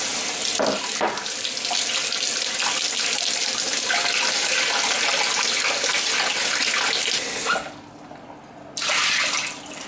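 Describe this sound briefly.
Kitchen faucet running onto charred onion and ginger as they are rubbed and rinsed by hand over a ceramic bowl, washing off the burnt skin.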